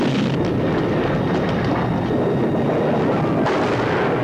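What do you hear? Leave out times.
Continuous loud roar and rumble of an airship explosion and fire, a soundtrack effect.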